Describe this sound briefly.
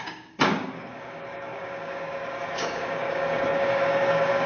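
Nardini MS-1440 gap-bed engine lathe.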